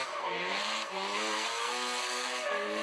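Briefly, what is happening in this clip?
Mazda FD RX-7 drift car at full throttle through drifts, with tyres squealing. The engine pitch climbs and falls again and again with throttle and gear changes.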